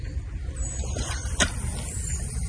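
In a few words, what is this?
wind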